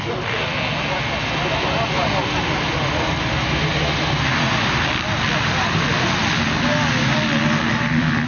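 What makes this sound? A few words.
motorcycle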